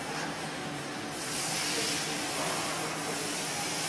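Steady hiss of air from a semi-automatic flat screen printing machine's pneumatic system, over a low machine hum. The hiss grows louder and brighter about one and a half seconds in.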